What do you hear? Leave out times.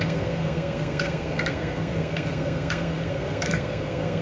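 Light, irregular clicks and ticks of kitchen work over a steady mechanical hum.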